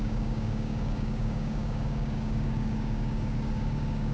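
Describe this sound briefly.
Cabin noise of a light single-engine piston aircraft in flight: the engine and propeller drone steadily and loudly, with a constant rushing hiss over it.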